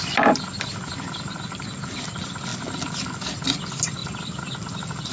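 A short, loud animal cry about half a second in, over faint taps and scrapes of a cleaver cutting fish on a wooden board.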